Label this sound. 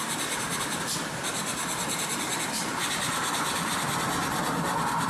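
coloured pencil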